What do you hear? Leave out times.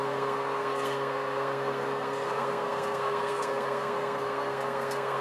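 Steady machinery drone of the car ferry Tokiwa Maru under way, heard on its open deck: a constant low hum with several held tones over a noisy rush, with faint brief high chirps now and then.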